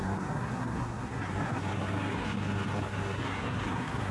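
Steady low hum with a faint hiss of outdoor noise.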